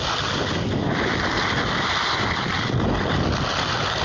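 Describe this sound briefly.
Continuous rushing noise of wind on the camera's microphone as a skier runs downhill, mixed with the hiss of snow guns spraying along the piste.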